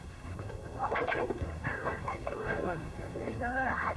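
Background voices of players and spectators chattering and calling out, quieter than the play-by-play commentary.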